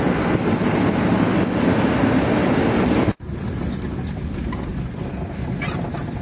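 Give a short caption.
Steady rumble of a vehicle driving on a dirt road, heard from inside the cabin.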